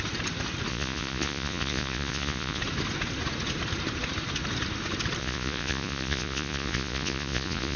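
Yoshida Type D 2.5 hp single-cylinder stationary engine running steadily, belt-driving a straw rope making machine whose mechanism runs along with it in a continuous rapid clicking clatter.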